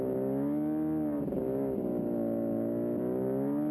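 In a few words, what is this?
snowmobile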